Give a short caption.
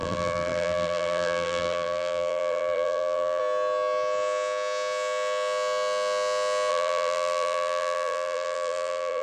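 Federal Signal Thunderbolt 1000T outdoor warning siren sounding its steady alert, a sustained chord of close tones around 500–600 Hz, as its horn rotates.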